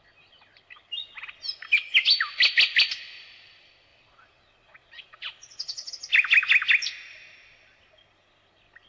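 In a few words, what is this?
nightingale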